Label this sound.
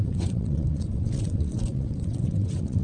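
bubble wrap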